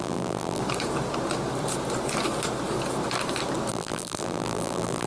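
Paper pages and tags of a handmade junk journal being handled and turned by hand: scattered short rustles and light clicks, busiest about three to four seconds in.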